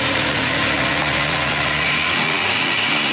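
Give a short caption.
Can-Am Maverick X3's turbocharged three-cylinder engine idling.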